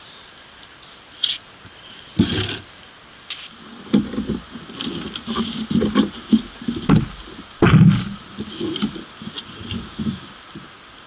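Boots stepping and shuffling on snow-covered wooden floor joists and boards: irregular dull thuds and crunches, with a few sharp knocks and one louder thump about eight seconds in.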